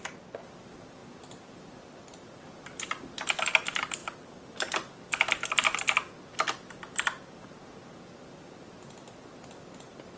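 Computer keyboard typing in several short runs of keystrokes with pauses between.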